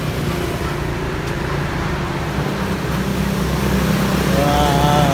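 Street traffic with car and motorcycle engines running; the low engine rumble grows louder about four seconds in as a vehicle passes close.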